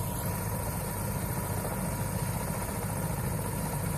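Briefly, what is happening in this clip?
Helicopter running steadily on the ground, a continuous low engine and rotor drone with a steady high whine.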